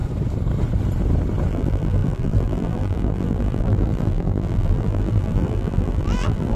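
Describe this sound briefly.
Motorcycle engine running while the bike is ridden, with heavy wind rumble on the microphone.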